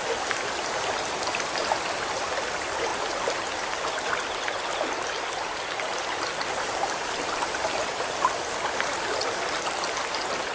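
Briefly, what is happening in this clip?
Steady running water of a small stream, with light drips and splashes scattered through it.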